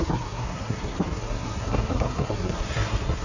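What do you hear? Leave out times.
Wind buffeting the microphone over a steady low rumble.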